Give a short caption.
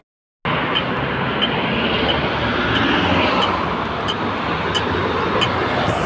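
Police car siren over street traffic noise.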